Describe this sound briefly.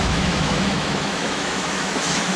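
Steady rushing hiss of a large aquarium room's background noise.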